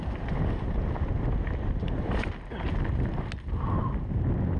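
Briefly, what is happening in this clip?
Wind rushing over a helmet-mounted camera's microphone on a fast downhill mountain bike run, with tyres on dirt and scattered sharp clicks and knocks from the bike over rocks.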